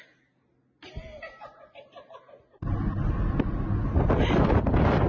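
A small child's voice with laughter, then a sudden switch to a loud rushing noise inside a car, with a louder burst of noise about a second and a half later.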